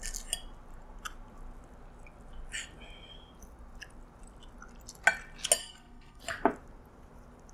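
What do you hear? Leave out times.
Eating sounds: a metal spoon and fork scraping and clinking against a plate while pulling apart fried chicken.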